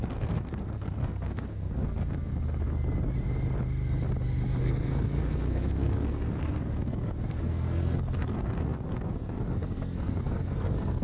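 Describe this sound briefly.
Suzuki DL1000 V-Strom's V-twin engine under way through a run of bends, its revs dropping as the throttle is rolled off and climbing again on the drive out, several times over, with wind noise on the microphone.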